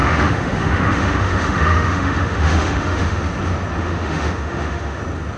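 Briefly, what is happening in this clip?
Articulated city tram passing close by on its rails and moving off.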